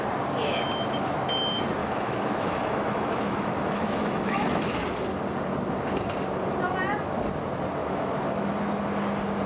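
Cabin noise of a SUNWIN city bus on the move: steady engine and road noise heard from inside. A steady low hum comes in about eight and a half seconds in.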